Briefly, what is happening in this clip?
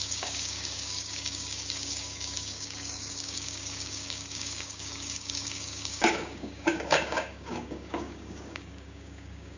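Sliced onion and green chillies sizzling in hot oil, browning for a tadka.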